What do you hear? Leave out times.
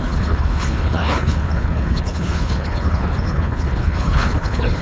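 Bus interior while driving: a steady low rumble of engine and road noise, with occasional knocks and rattles from the body.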